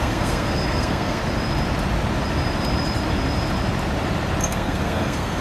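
Steady low rumble of city street noise, with no single sound standing out.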